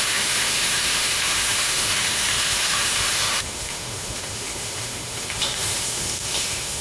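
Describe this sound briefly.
Chunks of blanched pork belly dropped into hot oil in a wok, sizzling loudly at once, being browned.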